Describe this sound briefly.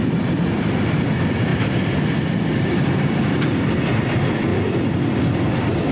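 Freight train rolling past on the rails, a steady heavy rumble of wagon wheels on track.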